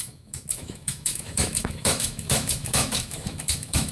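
Bernese Mountain Dog puppy pawing and mouthing at a mirror: a string of irregular knocks and taps of paws and teeth on the glass, the loudest about two seconds in.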